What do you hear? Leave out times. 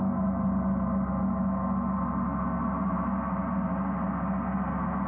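38-inch Paiste Earth Year planet gong, tuned to C sharp, played continuously with soft felt mallets: a steady, sustained wash of many overlapping tones with no separate strikes standing out.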